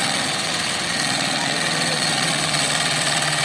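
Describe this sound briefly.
Tigon 1-ton mini excavator's engine running steadily while the machine is driven on its tracks and its boom is worked, the engine note shifting slightly up and down under load.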